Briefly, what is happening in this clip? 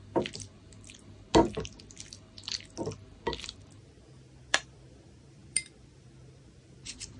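Irregular soft clicks and light taps, as of small objects being handled, over quiet room tone.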